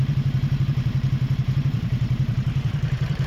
Sound effects > Other mechanisms, engines, machines
puhelin clip prätkä (11)
Ducati, Motorcycle, Supersport